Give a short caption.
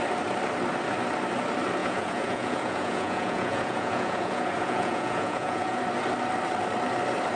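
Meat bowl cutter running, its high-speed knives chopping meat into paste in the rotating steel bowl: a steady mechanical whir with a constant hum.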